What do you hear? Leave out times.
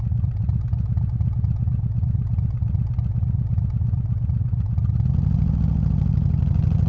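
Harley-Davidson Softail's 124 cubic inch S&S Evo V-twin running steadily at low revs.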